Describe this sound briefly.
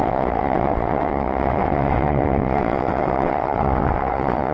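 Steady wind and road noise on a bicycle-mounted camera microphone while riding along an asphalt street: a dense, even rushing with no distinct tones.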